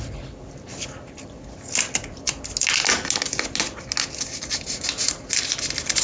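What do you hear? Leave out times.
Paper sleeve being opened by hand and a sheet of stickers slid out.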